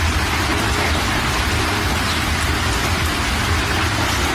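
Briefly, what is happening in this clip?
Steady hissing noise with a low hum underneath and a few faint light clicks.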